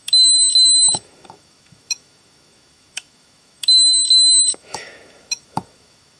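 Peak Atlas ESR70 ESR meter giving its audible alert: a pair of high beeps about half a second in and another pair about three and a half seconds later, as it completes each capacitance and ESR reading. Small sharp clicks come in between.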